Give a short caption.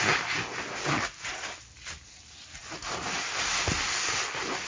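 A soapy HDX sponge full of thick pine-cleaner foam being squeezed and kneaded by hand.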